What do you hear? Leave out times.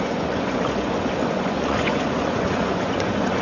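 The Wollondilly River in flood, running several metres above normal: a steady rush of fast-flowing brown water below the rocks.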